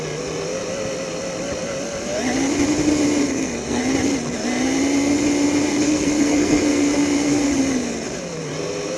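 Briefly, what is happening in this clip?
Remote-control truck's drive motor and gears whining.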